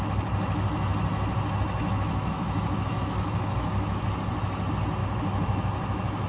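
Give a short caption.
Mercury inboard boat engine idling steadily with an even low hum, heard close up in the engine bay on its first run after winter storage.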